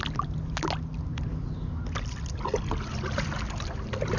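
Water lapping and trickling right at the microphone, with a low steady rumble and a couple of sharp little splashes in the first second, as a kayak is paddled nearby.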